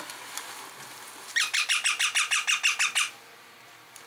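Young rose-ringed parakeet calling: a rapid string of about a dozen calls, roughly seven a second, starting about one and a half seconds in and lasting under two seconds.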